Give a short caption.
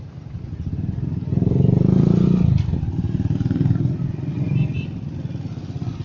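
Small motorcycle engine of a passing motorcycle-sidecar tricycle, running close by in street traffic.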